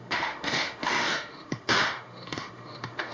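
Handling and working noises: about four short rasping bursts, like wood being scraped or cloth torn, and a few sharp knocks, over a low steady hum on the old film soundtrack.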